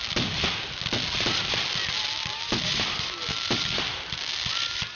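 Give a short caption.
Fireworks display going off in rapid, irregular succession.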